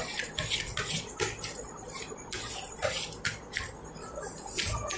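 Tarot cards being handled as one more card is drawn from the deck: an irregular string of light clicks, snaps and brief rustles of card stock.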